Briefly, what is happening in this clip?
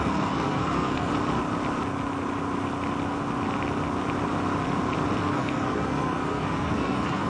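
Suzuki DR650's single-cylinder engine running at a steady cruise, under loud rushing wind noise around the rider. The wind is what the rider can 'really hear'.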